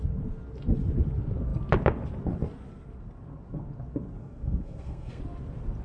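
Aerial firework shells bursting at a distance: a low rumble of booms, with the sharpest a pair of cracks about one and a half seconds in and another pair near the end.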